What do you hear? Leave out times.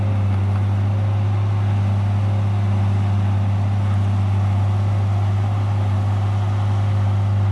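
Heavy diesel construction machinery running steadily with a low engine hum.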